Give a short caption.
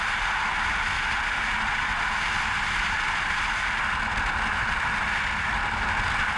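Loud, steady rush of freefall wind buffeting a helmet-mounted GoPro, with a low rumble beneath.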